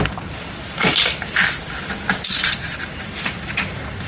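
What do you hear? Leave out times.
Hands handling a strip of gold foil heat-wrap tape with its paper backing, and a snap-off utility knife, on a cardboard-covered bench: scattered sharp clicks and crinkling rustles.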